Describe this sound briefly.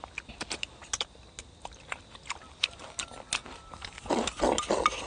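Slurping starch noodles and chewing, with small clicks of chopsticks against the bowl in between.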